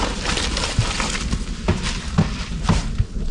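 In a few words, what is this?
pouring rice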